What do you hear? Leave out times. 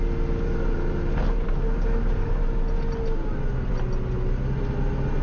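Skid-steer loader engine running steadily under load while pushing snow with a snow-pusher box. Its pitch steps up and down a few times as the machine works.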